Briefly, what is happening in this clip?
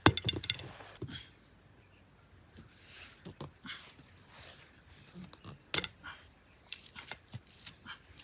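Insects shrilling in a steady, high, even tone. Over it come scattered soft rustles and a few sharp clicks.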